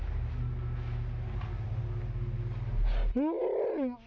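Deep, low growling roar of a Halloween scare effect, running steadily for about three seconds. Near the end it gives way to a woman's short startled cry.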